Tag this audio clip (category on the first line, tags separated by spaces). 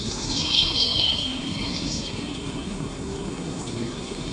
Soundscapes > Nature
alice-holt-forest phenological-recording